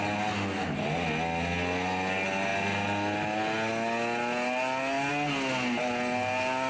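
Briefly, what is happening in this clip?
Tuned 140cc two-stroke motorcycle engine with a racing exhaust, run hard on a chassis dyno. It revs up through the gears.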